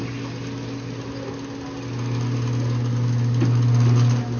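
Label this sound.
motor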